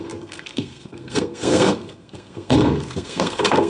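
Cardboard box being cut open with a box cutter: the blade scraping along the packing tape, a sudden loud tear a little past halfway, then the cardboard flaps rubbing and rustling as they are pulled open.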